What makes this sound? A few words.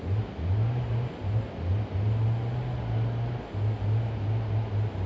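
engine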